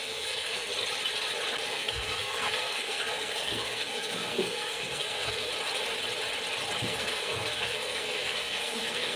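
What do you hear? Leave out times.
Meat and bones sizzling in hot oil with onions and whole spices in a pressure cooker pot: a steady sizzle, with a few faint soft knocks.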